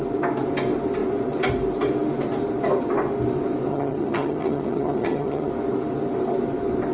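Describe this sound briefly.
Beko WDC7523002W washer-dryer in its drying cycle: the drum turning and the drying fan and motor running as a steady hum with a constant thin whine.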